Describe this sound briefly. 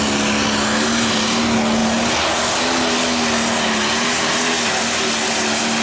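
John Deere light pro stock pulling tractor's turbocharged diesel engine running flat out under load as it drags the weight transfer sled. The engine note stays loud and nearly steady, wavering only slightly in pitch.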